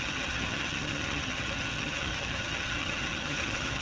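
Steady drone of a Cessna 172's piston engine and propeller in flight, holding an even level, in a pause between radio calls.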